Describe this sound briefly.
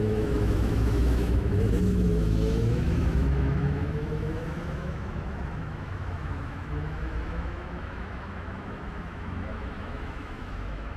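Street traffic.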